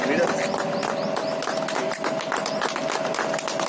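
A small group clapping hands: sharp, uneven claps, several a second, with a voice heard briefly early on.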